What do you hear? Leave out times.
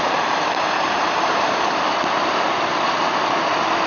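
Steady running of vehicle engines, with no separate knocks or revs.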